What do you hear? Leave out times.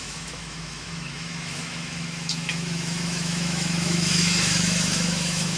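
A motor vehicle passing.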